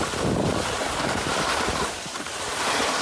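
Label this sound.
skiing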